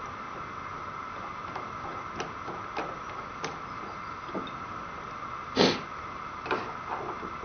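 Tools being handled at the workbench: scattered light clicks and one louder sharp knock about five and a half seconds in, over a steady background hum.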